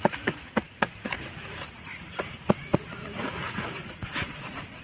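A small axe chopping into dry, stony soil in quick, sharp strikes, several a second at first and then more spaced out. Near the end comes a short scrape of loose earth being scooped out by hand.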